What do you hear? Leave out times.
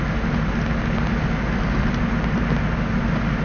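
Steady drone of a vehicle's engine and tyres on a slushy, snow-covered road, heard from inside the cab, with a constant hiss over a deep low rumble.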